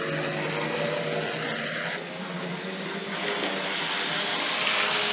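OO gauge model train running on the layout: a steady electric motor whirr with wheel noise on the rails, getting louder in the second half as the train passes close by.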